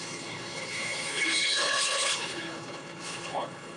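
A passing engine, swelling to a peak about two seconds in and then fading away, with a steady whine over a rushing hiss.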